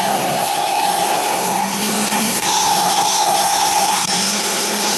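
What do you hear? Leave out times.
Benchtop table saw running and ripping boards into strips, its motor whine sagging in pitch each time the blade bites into the wood and recovering between passes.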